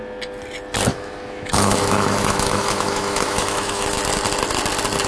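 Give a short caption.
A few light metal taps.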